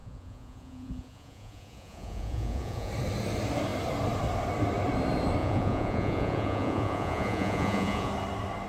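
DÜWAG tram passing close by at rail level: the rumble of its wheels on the rails builds up about two seconds in and stays loud, with a faint high whine over it.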